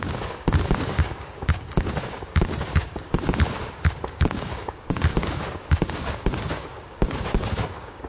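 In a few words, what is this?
firework cake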